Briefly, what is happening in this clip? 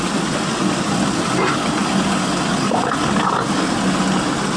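Steady rushing, churning water of a whirlpool vortex swirling down a drain hole.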